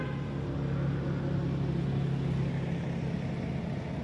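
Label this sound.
vehicle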